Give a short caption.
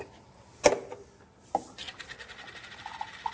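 A few sharp knocks and taps on a tabletop.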